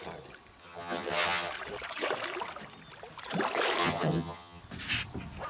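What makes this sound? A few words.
fish splashing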